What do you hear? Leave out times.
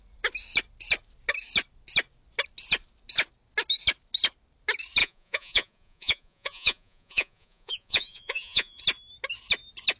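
Peregrine falcon calling at the nest during a food delivery.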